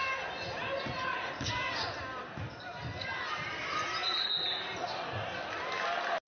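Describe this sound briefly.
A basketball being dribbled on a hardwood gym floor amid the chatter of a large crowd of spectators, echoing in a big gym.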